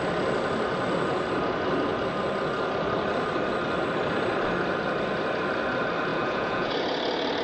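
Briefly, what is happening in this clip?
Simulated truck engine sounds from 1/14-scale radio-controlled trucks, idling and running steadily.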